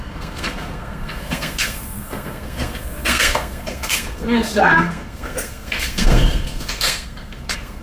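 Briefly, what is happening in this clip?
A back door being handled, with scattered clicks and knocks.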